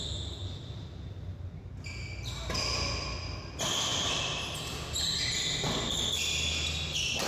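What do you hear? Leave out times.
Badminton rackets striking a shuttlecock in a doubles rally.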